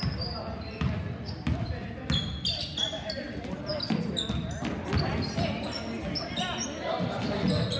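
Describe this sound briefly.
Youth basketball game in a gym: a basketball bouncing on the hardwood floor amid players' and spectators' voices, echoing through the hall.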